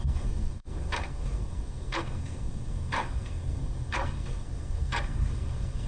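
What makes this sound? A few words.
clock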